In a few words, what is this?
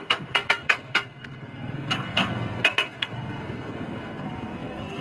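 spatula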